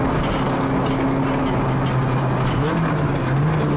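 Rally car's engine running at low, steady revs, heard from inside the cabin over road and tyre noise, with a small rise in revs about three seconds in.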